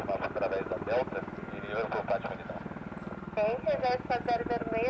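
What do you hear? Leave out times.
Eurocopter HM-3 Cougar twin-turbine military helicopter approaching, its rotor and turbine noise getting steadily louder.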